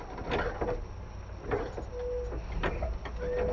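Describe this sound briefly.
Interior sound of a Tobu 10030 series electric commuter train: a steady low rumble with scattered knocks and clicks, and a tone that comes on and off several times.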